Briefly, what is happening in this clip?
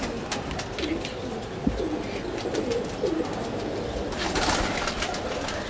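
Domestic pigeons cooing, several overlapping coos, with scattered light clicks.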